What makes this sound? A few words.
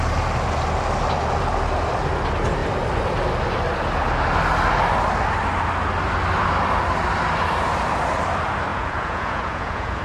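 road traffic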